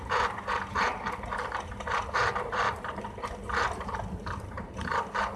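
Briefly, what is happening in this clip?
Sliding-gate operator motor running, its pinion driving the gate's toothed rack with a rapid, steady clicking rattle over a hum.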